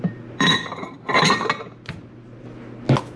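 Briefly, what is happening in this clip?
A scatter of clinks and knocks from handling a ceramic mug, a glass jar of K-cup pods and a Keurig coffee maker.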